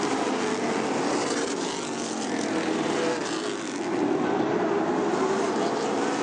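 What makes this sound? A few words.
race car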